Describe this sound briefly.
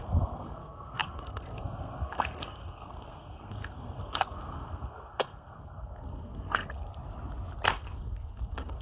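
Water sloshing and dripping with scattered sharp clicks and taps, about nine in all at uneven intervals, over a low rumble.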